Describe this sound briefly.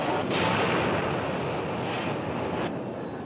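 Steel rolling mill machinery running as a hot bloom is rolled.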